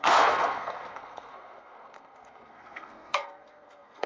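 A car bomb exploding on the road ahead of a moving vehicle: one loud blast about a quarter second in that dies away over a second or so, then a single sharp crack near the end.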